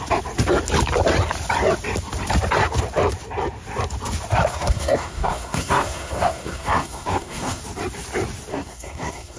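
Cane Corsos and pit bulls panting hard in quick, irregular breaths, worked up after rough play-fighting.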